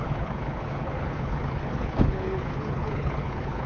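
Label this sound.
bus engine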